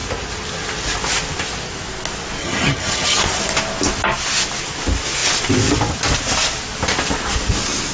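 Scattered light knocks and clicks of movement and camera handling in a small wood-lined cabin, with one sharper click about four seconds in and a few dull low knocks later.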